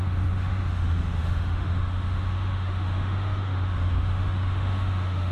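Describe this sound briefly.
JCB Fastrac tractor's diesel engine running steadily under load as it pulls a five-furrow reversible plough through the soil.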